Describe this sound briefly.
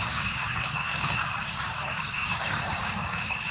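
Steady, faint high-pitched drone of insects in the surrounding forest.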